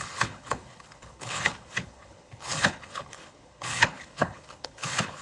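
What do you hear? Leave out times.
Kitchen knife slicing through a head of cabbage onto a cutting board.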